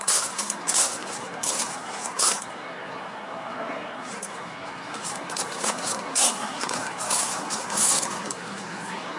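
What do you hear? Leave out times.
Scattered clicks and knocks over a steady outdoor hiss, with a few heavier thumps, one of them the hatchback's tailgate being shut, and light crunching steps on gravel around the car.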